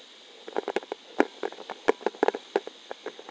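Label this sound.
paraglider handling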